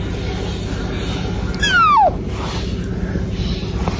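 A pet otter gives one short, high squeak that falls sharply in pitch, about two seconds in, while it bites and chews a person's finger.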